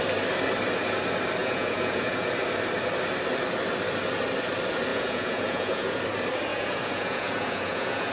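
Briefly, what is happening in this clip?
Handheld hair dryer running steadily, a constant loud blow of air with a low hum underneath.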